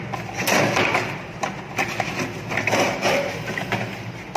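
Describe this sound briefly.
Gloved hands handling a cardboard box and taking out a new thermal overload relay: irregular rustling, scraping and sharp clicks.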